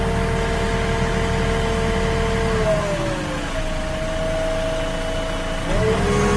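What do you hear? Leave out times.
JCB backhoe loader's diesel engine and hydraulics running under digging load, with a steady whine whose pitch falls and rises again several times as the engine speed changes.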